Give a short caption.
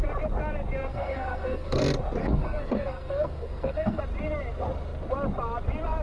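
In-cabin road noise of a car driving slowly over a rough, potholed road.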